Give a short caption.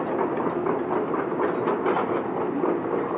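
Jonyang JY623E crawler excavator travelling on its steel tracks.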